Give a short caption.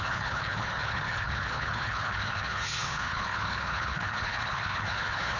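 Scania R164 tipper truck's 16-litre V8 diesel engine running as the truck drives slowly around.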